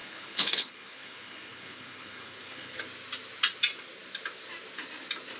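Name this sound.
ratchet wrench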